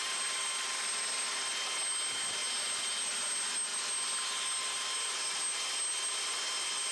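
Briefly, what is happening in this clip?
Helicycle's Solar T62 turbine engine and rotor running steadily, heard from the cockpit as a loud hiss with several steady high whining tones.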